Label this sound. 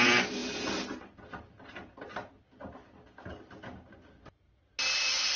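drill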